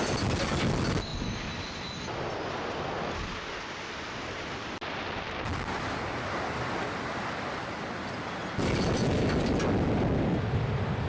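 A multi-tier stadium section collapsing under demolition, a dense crashing rumble with debris raining down. The sound jumps in loudness several times, loudest at the very start and again about three-quarters through.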